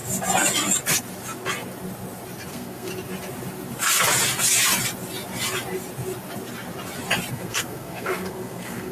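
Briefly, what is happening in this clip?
Small scissors snipping through a printed vinyl sheet by hand, in several runs of quick cuts separated by pauses, with the sheet crackling as it is turned.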